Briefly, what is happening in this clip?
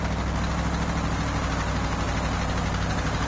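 A 4x4 truck's engine running loud and close at steady low revs, without revving, under a constant hiss.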